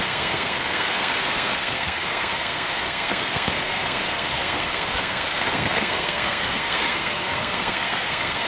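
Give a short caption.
Steady mechanical running noise: an even hiss with a constant high-pitched hum, unchanging throughout, with no revving.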